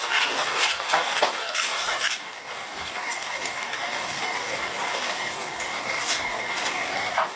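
HRP-4 humanoid robot walking, its feet and joints clicking and clattering for about three seconds. It then stands still, with a steady high whine and hiss from its joint motors.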